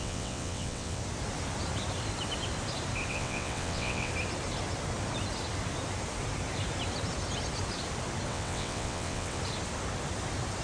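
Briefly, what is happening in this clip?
Shallow river water rushing steadily over a rocky riffle.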